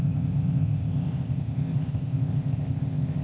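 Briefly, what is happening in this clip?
Mud-drag buggy's engine idling steadily.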